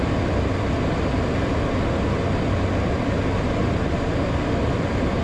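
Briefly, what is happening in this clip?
Steady cockpit noise inside a HondaJet on approach: an even rush of air with the hum of its twin GE Honda HF120 turbofans, unchanging throughout.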